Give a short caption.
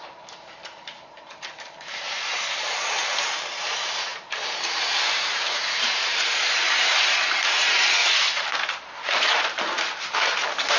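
Wrapping paper handled on a table.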